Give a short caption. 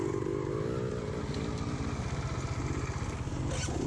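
Dirt bike engine running under a rider on a trail, the revs climbing and dropping again and again with throttle and gear changes.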